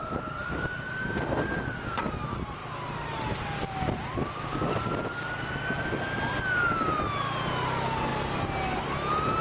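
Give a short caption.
A siren wailing in a slow repeating cycle.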